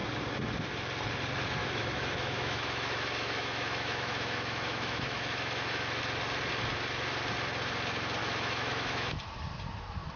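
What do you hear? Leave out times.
Pickup truck engine idling with a steady low hum.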